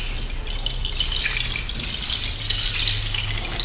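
Soft, sparse clicking and rattling, scattered irregularly, over a faint steady low hum that grows a little stronger about halfway through.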